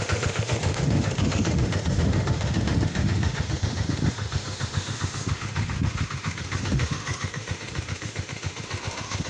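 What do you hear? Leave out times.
Engine of a pipe-laying rig running with a fast, even firing beat.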